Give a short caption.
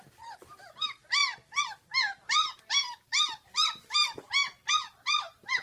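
Litter of 16-day-old Great Dane puppies whining and crying.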